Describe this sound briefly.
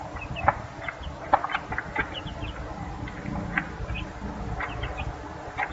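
Australorp chicks giving faint, sparse short peeps that fall in pitch, with scattered soft clicks between them.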